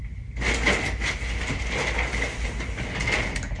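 Rustling and handling noise of haul items being rummaged through and picked up, starting about half a second in as a continuous crackly rustle.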